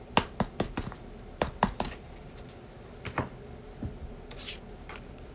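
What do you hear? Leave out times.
Hands handling a stack of chrome baseball trading cards.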